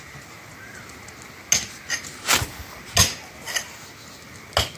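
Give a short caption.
Irregular light knocks and clicks, about a dozen spread through.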